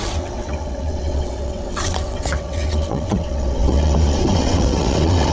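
Static hiss and buzz with a low hum from car door speakers run by an added four-channel amplifier, heard close up, with a few faint clicks and growing slightly louder. The noise comes from improper grounding of the head unit and stops when a ground wire is pressed to the radio's metal case.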